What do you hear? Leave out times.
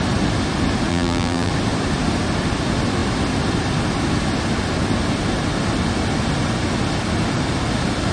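Rain-swollen canal in flood pouring over a stone weir and churning white below it: a steady, unbroken rush of water.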